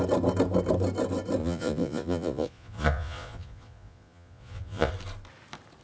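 A knife blade scraping the skin off a burdock root on a cutting board: rapid rasping strokes for about two and a half seconds, which are the loudest part. Then two single knife chops through dried jujube on the board, about two seconds apart.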